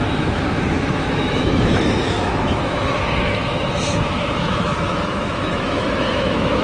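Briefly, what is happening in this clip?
Claas Jaguar 970 self-propelled forage harvester running steadily under load, chopping whole-crop triticale and blowing it into a trailer, with the tractor pulling that trailer running alongside.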